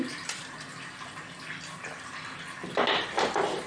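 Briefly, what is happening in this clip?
Salt brine sloshing and splashing in a pot as rounds of fresh stretched-curd cheese are lowered into it by hand.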